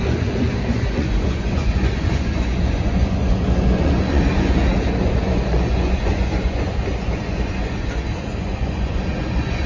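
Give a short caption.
Freight cars of a Union Pacific manifest train, mostly covered hoppers, rolling past with a steady rumble and clatter of steel wheels on rail.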